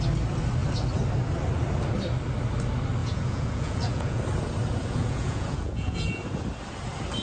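Street traffic noise dominated by the steady low rumble of a nearby motor vehicle's engine, which eases off about five and a half to six and a half seconds in.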